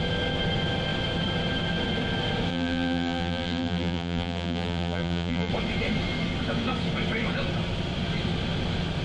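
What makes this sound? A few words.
background hum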